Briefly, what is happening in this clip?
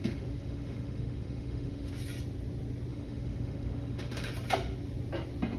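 Brass trombone parts being handled: scattered clinks and knocks of metal.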